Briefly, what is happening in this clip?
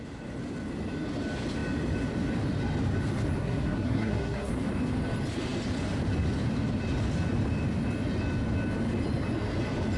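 Double-stack intermodal freight train rolling past close by: a steady rumble and clatter of the loaded well cars on the rails.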